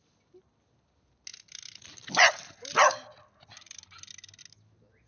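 A dog barks twice, about half a second apart, a little past halfway through, between stretches of rapid, scratchy rustling.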